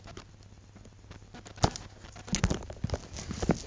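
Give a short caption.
Handling noise: irregular clicks, knocks and rustles of a marker, paper and the recording device being moved about on a table.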